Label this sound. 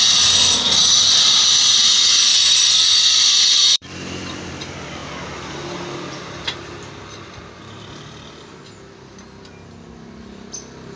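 angle grinder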